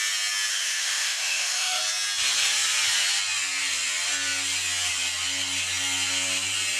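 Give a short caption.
Angle grinder cutting through a 44-gallon steel drum: a loud, continuous cutting noise with a pitch that wavers as the disc bites into the metal.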